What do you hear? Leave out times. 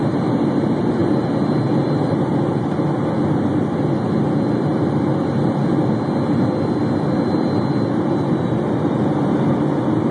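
Steady cabin noise of an Embraer Phenom 100 light jet in flight: the even hum and rush of its twin turbofan engines and the airflow, heard from inside the cabin.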